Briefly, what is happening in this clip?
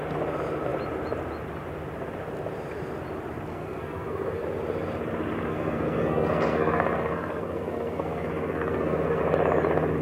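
Sikorsky S-92A twin-turboshaft helicopter flying low overhead: a steady rotor and turbine drone that swells and fades a little as it moves.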